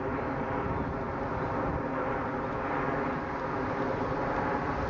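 Formation of Canadair CT-114 Tutor jets passing overhead: a steady drone of their single turbojet engines with several held tones through it.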